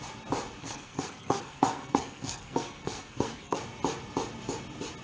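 Knife tapping on a wooden cutting board about three times a second, cutting a rope of spelt-flour dough into small gnocchi.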